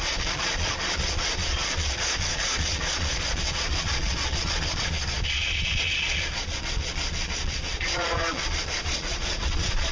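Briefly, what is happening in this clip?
Sandpaper rubbed by hand along a fiberglass boat pontoon hull, steady rasping strokes.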